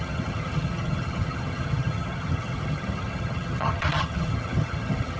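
A flat metal plate set down on a table: three quick clacks close together about three and a half seconds in, over a steady low hum.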